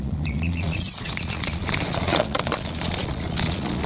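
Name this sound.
animal calls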